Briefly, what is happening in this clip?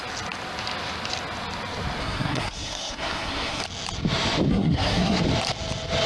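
A Renfe Talgo train passing close by at speed.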